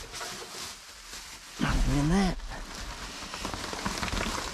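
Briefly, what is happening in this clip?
Plastic garbage bags rustling and crinkling as they are rummaged through and shifted inside a steel dumpster, with occasional dull thunks.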